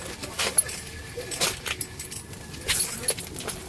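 Handling noise of landing a fish through an ice hole: scattered light clicks and rustles of hands, clothing and fishing gear, with a few sharp ticks spread through.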